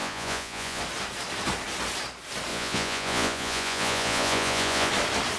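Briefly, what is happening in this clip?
Inflatable dinosaur costume rustling and swishing as the wearer dances and shadow-boxes, over a steady rushing noise.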